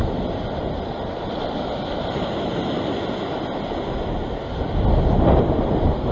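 Strong wind rumbling on the microphone over waves breaking and washing against shoreline rocks, with a louder surge of surf about four and a half seconds in.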